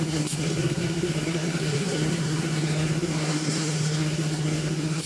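Steady electric motor hum, with a few faint snips of scissors notching the seam allowance of a fabric neckline.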